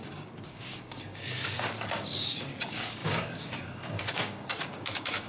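Desk telephone being picked up and dialed: a few knocks as the handset is lifted, then a quick run of sharp clicks from the dial near the end.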